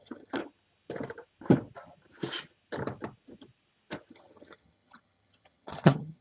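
Handling noise: irregular knocks, clicks and rustles from a trading-card box and its packs being picked up and set down. The loudest knock comes about five and a half seconds in.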